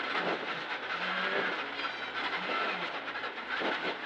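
Rally car engine heard from inside the cabin, its note rising and falling as the driver works the throttle, over a steady rush of gravel and road noise from the tyres.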